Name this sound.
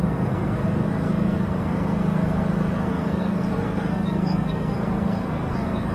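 ambient noise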